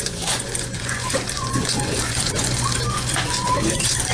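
Small tracked robot rover's electric gear motors running with a steady low hum as it drives over a hard floor, with scattered clicks and rattles from its tracks and chassis.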